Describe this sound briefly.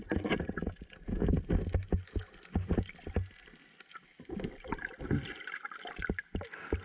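Underwater sound through a GoPro's waterproof housing.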